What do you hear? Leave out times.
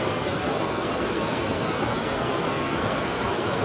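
Steady rush of a mountain stream running over rocks.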